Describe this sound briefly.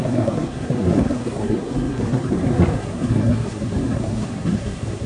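Thunder rolling with rain hiss.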